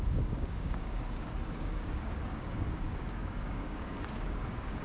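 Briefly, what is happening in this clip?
City street ambience.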